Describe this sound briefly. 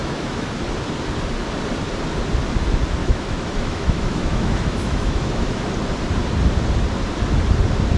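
Wind buffeting the microphone.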